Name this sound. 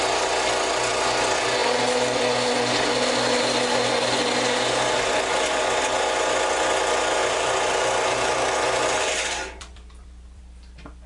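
band saw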